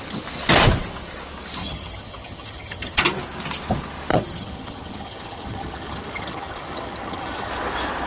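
Raccoons feeding on sunflower seeds and kibble on a wooden deck: scattered light clicks and taps, with one sharp knock about half a second in. A faint hiss slowly grows louder in the second half.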